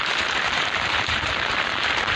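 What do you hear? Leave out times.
Steady rain: an even, dense patter of drops.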